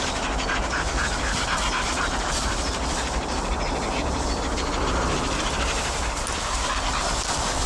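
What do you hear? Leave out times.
Dogs panting close by, quick and continuous.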